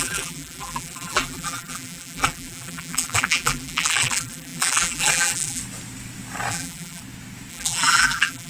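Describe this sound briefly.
Irregular clicks, taps and brief scrapes of a small plastic figurine being handled and pressed onto its plastic base on a wooden desk.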